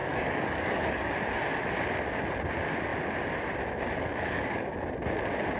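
Steady rushing wind on the microphone, even and unbroken, with no bird calls standing out.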